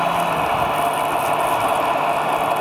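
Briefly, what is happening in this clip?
Electric water pump of a radio-controlled model fire truck running steadily, feeding the jet from its roof water cannon, with a steady low hum under a spraying hiss.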